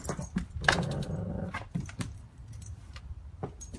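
A large mastiff-type dog's metal collar tags jingling as it walks in through a doorway, with scattered clicks and a sharp knock about a second in.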